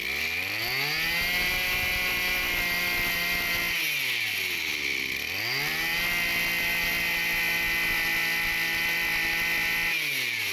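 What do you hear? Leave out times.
Maruyama 26cc two-stroke brush cutter engine test-running.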